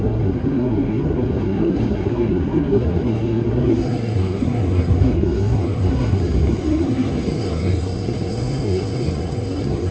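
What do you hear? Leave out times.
New York City L train subway car running, heard from inside the car: a steady rumble of wheels on rail.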